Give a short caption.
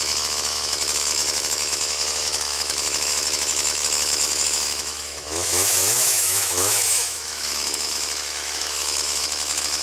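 Two-stroke gasoline chainsaw revved up and down in repeated bursts as it cuts through brush and a log, dropping back to a lower, steady run between the cuts.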